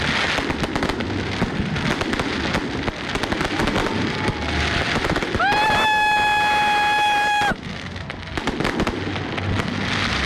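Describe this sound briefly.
Fireworks display going off continuously: many bangs and crackling bursts close together.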